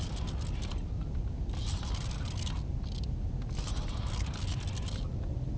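Fishing reel being cranked in three short spells of about a second each, with pauses between them, as the angler winds line in on a hooked sturgeon. A steady low rumble sits underneath.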